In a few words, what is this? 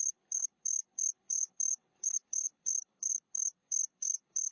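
cricket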